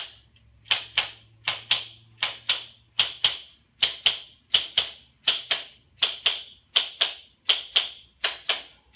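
Handheld high-velocity, low-amplitude atlas adjusting instrument clicking as it delivers a rapid series of small taps to the top of the neck. The sharp clicks come mostly in close pairs, about two to three clicks a second, with no pause.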